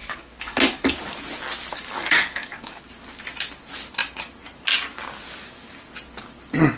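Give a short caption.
Handling noise: scattered knocks, clicks and rustles as a plastic juice bottle is brought to the table and its cap twisted open.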